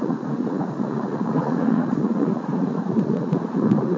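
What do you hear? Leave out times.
Steady low rumble of a vehicle in motion, holding even with no clear rise or fall.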